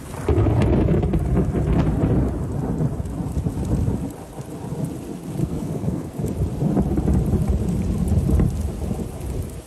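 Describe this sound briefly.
Heavy rain falling steadily.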